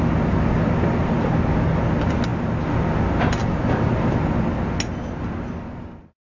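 Steady mechanical hum of shop background noise, with a few small metallic clicks from hands working the throttle cable and its adjuster at the carburetor. The hum fades to silence near the end.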